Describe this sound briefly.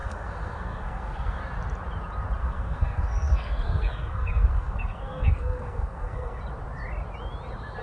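Small birds calling with scattered short chirps and quick up-and-down notes over an uneven low rumble of wind on the microphone.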